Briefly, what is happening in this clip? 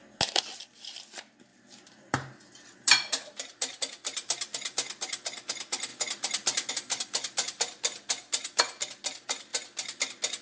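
Metal balloon whisk beating an egg mixture in a glass bowl: a few scattered knocks.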